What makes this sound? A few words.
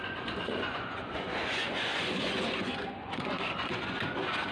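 siren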